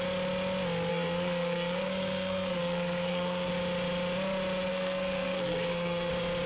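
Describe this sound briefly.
FPV quadcopter's brushless motors spinning at idle while the quad sits armed, a steady whining hum that steps slightly up and down in pitch.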